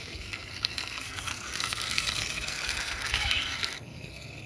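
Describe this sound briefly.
Toy cement mixer truck's wheels rolling and grinding over rough concrete as it is pushed by hand. The rolling comes in three long pushes with short pauses between them.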